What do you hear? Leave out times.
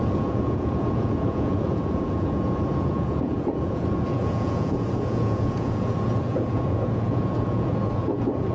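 Meitetsu 6800-series electric train running along the line, heard from the front of the train.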